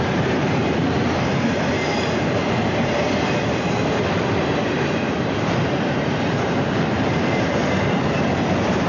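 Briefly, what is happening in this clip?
Double-stack intermodal well cars rolling past close by, a loud, steady rumble of steel wheels on the rails.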